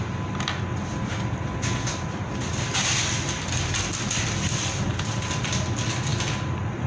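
Food-prep handling at a kitchen counter: a few short snips and clicks of kitchen scissors cutting fish, then a plastic bag rustling about three seconds in.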